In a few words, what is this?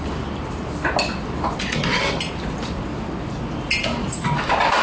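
dishes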